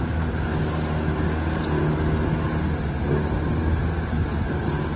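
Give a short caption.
Diesel engine of a Kubota DC70 rice combine harvester.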